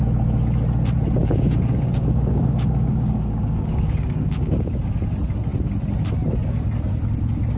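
A vehicle engine running steadily with a low rumble, with a few light clicks over it.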